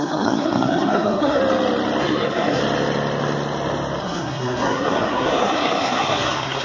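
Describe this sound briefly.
Scania 113 bonneted truck's diesel engine pulling away with a trailer. The engine note climbs and drops back at each gear change, several times, as the truck drives past and away.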